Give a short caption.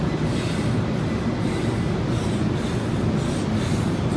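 Steady low rumble of gym room noise.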